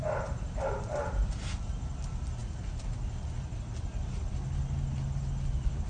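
A puppy gives three short yips in quick succession near the start.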